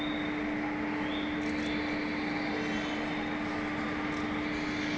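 Keio 7000 series electric train running at a steady speed: an even rumbling running noise with a steady droning tone held at one pitch.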